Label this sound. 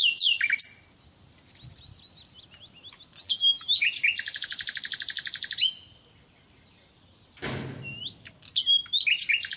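bird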